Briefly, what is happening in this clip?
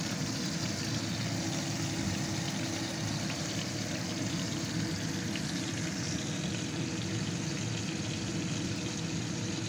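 Steak sizzling steadily in a pan under a mesh splatter screen, over a steady low hum.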